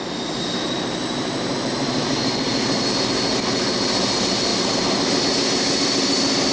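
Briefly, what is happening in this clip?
Class 56 diesel locomotive's Ruston-Paxman V16 engine working under load as it hauls a loaded coal train up a gradient, with a high whine over the engine noise that rises slightly in pitch.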